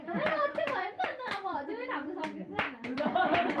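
Hand claps, about two or three a second, mixed with lively voices talking.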